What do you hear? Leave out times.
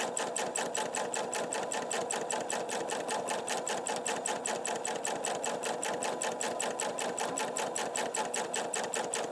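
Sewing machine stitching free-motion quilting.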